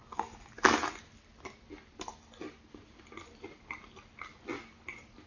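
A bite into a cheese bagel filled with raspberry jam, the loudest sound about a second in, then chewing with many small mouth clicks and smacks.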